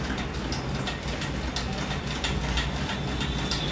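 Homemade Stirling engine built from Monster Energy cans, running over a flame: its wire crankshaft and CD flywheel turn with light, uneven ticking.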